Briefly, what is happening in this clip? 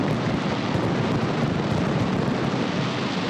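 Aerial firework shells bursting in rapid, overlapping succession, merging into a continuous din of bangs and crackling that does not let up.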